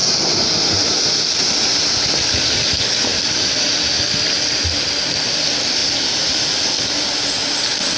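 Water poured from a plastic bottle, trickling onto smouldering campfire embers to put the fire out, over a steady high hiss.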